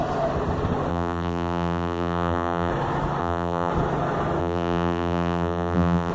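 Helicopter flying overhead, a steady drone of rotor and engine with a low hum, mixed with wind noise on the microphone.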